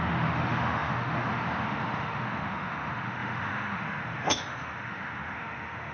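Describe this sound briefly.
A driver striking a golf ball off the tee.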